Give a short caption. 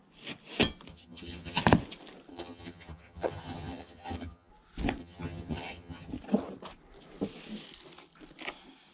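Cardboard bike box being opened by hand: a knife slitting the packing tape, and cardboard flaps and packing pieces scraping, rustling and knocking.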